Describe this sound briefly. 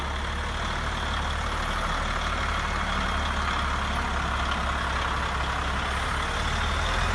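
Radio-controlled model truck driving: a steady low truck-engine drone with a faint whine gliding up and down above it.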